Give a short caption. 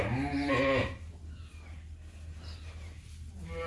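Sheep bleating.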